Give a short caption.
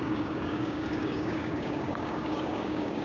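Steady drone of a large cargo ship's engines carried across the harbour water.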